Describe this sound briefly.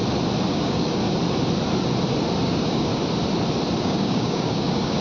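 Steady, loud, unbroken roar of flour-mill machinery running, an even wash of noise with no clear rhythm or tone.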